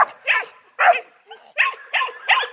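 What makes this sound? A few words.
dog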